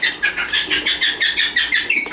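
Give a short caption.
Pet parrots chattering.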